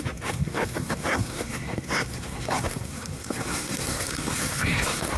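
Tall dry grass crunching and rustling as the walker and a large dog push through it, a string of irregular crackles, with a louder rustle about four and a half seconds in.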